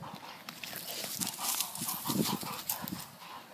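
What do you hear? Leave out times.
A dog close to the microphone, making uneven short, low sounds with light clicks scattered among them.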